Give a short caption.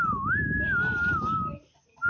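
A person whistling a wandering tune in three long notes. The first is held high.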